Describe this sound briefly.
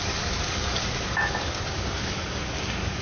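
Pork sizzling in a nonstick pot.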